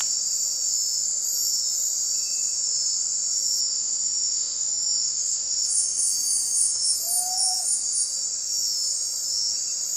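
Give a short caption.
Night insect chorus: a steady, high-pitched shrilling of crickets and other insects.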